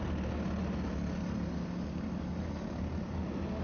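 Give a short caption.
Engines of several small race cars running steadily as they lap a dirt oval, the sound rising and falling a little as the pack goes around.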